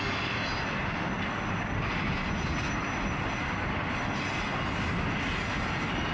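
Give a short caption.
Double-stack intermodal freight cars rolling past on steel wheels and rails, a steady noise of the running train with a few knocks.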